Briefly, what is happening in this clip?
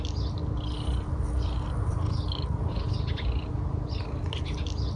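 Tabby cat purring steadily: a low, even rumble close to the microphone.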